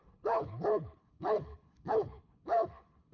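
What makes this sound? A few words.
dog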